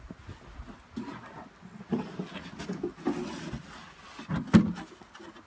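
A homemade plywood concrete-pier form being lowered into a hand-dug hole and worked into place: irregular scraping and bumping of wood against soil, with a sharp knock just before four and a half seconds in.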